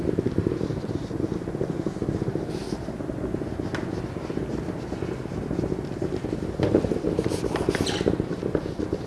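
Handheld garment steamer running against a jacket, a low, fast-pulsing buzz as it puts out steam, with some fabric rustling about six and a half seconds in.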